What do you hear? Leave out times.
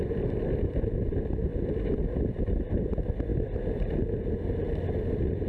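Wind rushing over the microphone of a camera on a moving bicycle: a loud, steady, low rumble of noise with no clear engine note.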